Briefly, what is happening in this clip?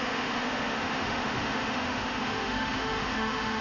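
Quadcopter drone's electric motors and propellers whining close to its on-board camera.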